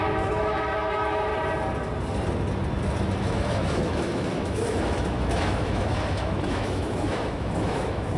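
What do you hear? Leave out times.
Freight train of autorack cars rolling past close by: a steady rumble of steel wheels on rail with some clatter.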